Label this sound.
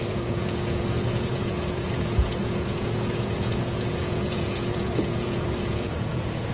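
frying food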